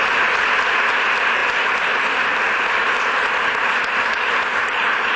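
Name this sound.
applause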